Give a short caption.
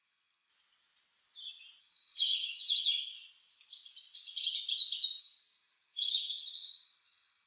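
Small songbirds singing: varied high chirping and warbling phrases with runs of quick repeated notes.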